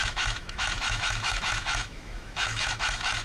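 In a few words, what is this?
airsoft gun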